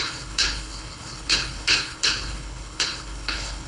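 A stylus clicking and tapping on the glass face of an interactive whiteboard as a word is handwritten on it: about seven sharp, unevenly spaced clicks.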